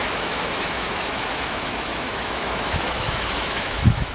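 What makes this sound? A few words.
rain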